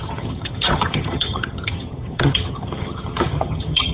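Clear plastic snack jars being handled: a few scattered light clicks and knocks as jars are lifted and moved among others on a shelf, the heaviest knock about two and a half seconds in.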